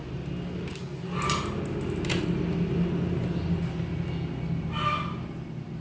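Screwdriver turning a screw out of a plastic Brother TN2385 toner cartridge, with a couple of light clicks, over a low rumble that swells through the middle and eases near the end.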